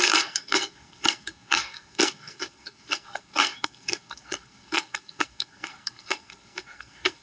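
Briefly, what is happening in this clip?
Crisp pizza crust being bitten and chewed: irregular crunches, with runs of louder crunching several times.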